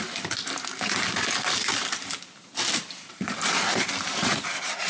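Cardboard parcel box being torn open by hand: tape and cardboard flaps ripping and brown paper packing crinkling, in a dense run of sharp crackles and rustles with a brief lull partway through.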